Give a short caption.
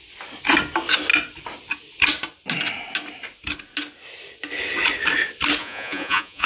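Screwdriver prying and scraping at the sheet-metal cover plate pressed into a WSK125 crankshaft web held in a vise: a run of irregular metallic clicks, knocks and scrapes.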